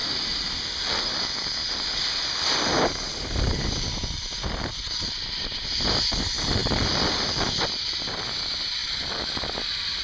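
Wind buffeting the microphone in gusts during a fast zipline ride, over a steady high hiss from the trolley's pulleys running along the steel cable.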